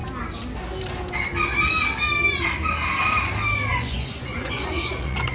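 A rooster crowing: one long wavering crow starting about a second in and lasting about three seconds.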